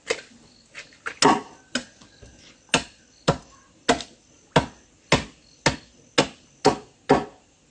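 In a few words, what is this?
machete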